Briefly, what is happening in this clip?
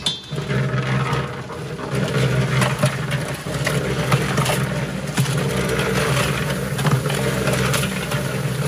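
Handling noise as a paper sack of concrete mix is emptied into the drum.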